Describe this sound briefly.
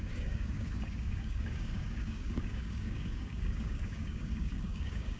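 Steady low rumble of a car running, heard from inside the car.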